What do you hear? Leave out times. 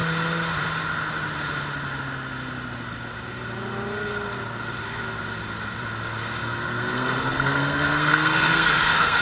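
Suzuki Bandit 600S's inline-four engine under riding load, its pitch climbing several times as the throttle opens and dropping back between. Wind noise on the microphone.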